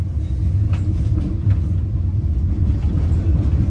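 Tram running along the street, heard from inside the passenger cabin: a steady low rumble with a few faint clicks.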